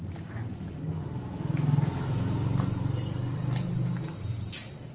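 A low engine hum that swells for a couple of seconds and then fades, with a few short crinkles and clicks of a paper packet being torn open near the end.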